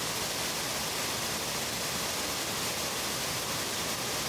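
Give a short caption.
Water pouring over a low river weir into the pool below: a steady, unbroken rush with plenty of hiss.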